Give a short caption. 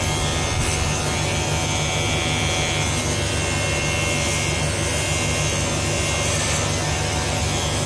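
Cordless electric hair clipper buzzing steadily as it cuts short grey hair at the back of the head.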